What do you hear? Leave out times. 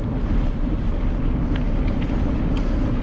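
Wind buffeting the microphone of a camera on a moving bicycle: a loud, steady low rumble.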